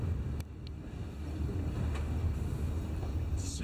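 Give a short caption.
R62A subway train arriving on elevated track: the rumble of wheels on rail grows louder as it approaches.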